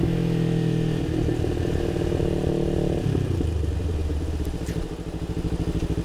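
Motorcycle engine running steadily while riding along a street. The engine note drops in pitch about three seconds in.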